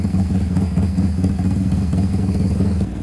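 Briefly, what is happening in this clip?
Racing motorcycle engines running in the paddock.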